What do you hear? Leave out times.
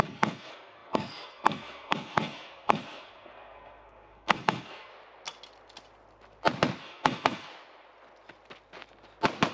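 Pistol shots fired during a practical-shooting stage run: about twenty sharp cracks, mostly in quick pairs.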